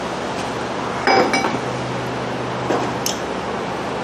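Metal tools and parts clinking as they are handled: one sharp, ringing metal clink about a second in, then a few lighter clicks and taps.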